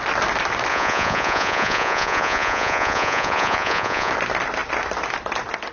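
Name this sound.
applause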